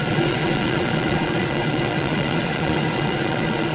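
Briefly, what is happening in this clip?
Boeing 737-800's CFM56 jet engines heard from inside the cabin, running at low taxi power: an even hum with several steady whining tones above it.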